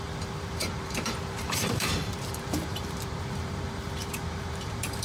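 A plastic grabber tool picking through dumpster debris: scattered clicks and knocks as its jaws and the trash shift, with a louder clatter about two seconds in, over a steady hum.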